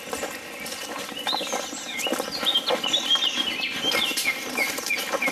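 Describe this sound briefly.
A bird singing.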